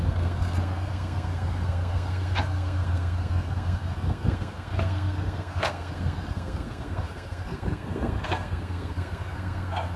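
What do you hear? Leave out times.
The diesel engine of a JCB 210 tracked excavator runs steadily as it digs. Short knocks and clanks come now and then from the bucket and arm working the dirt.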